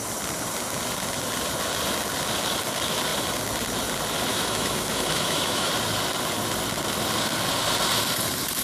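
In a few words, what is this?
firework fountain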